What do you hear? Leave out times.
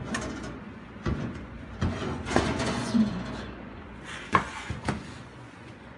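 Metal baking tin scraping and clattering against a wire oven rack as it is pulled out of the oven.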